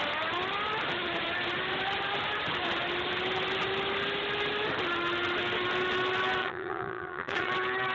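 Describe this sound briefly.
Race car with a three-rotor Mazda 20B rotary engine accelerating hard.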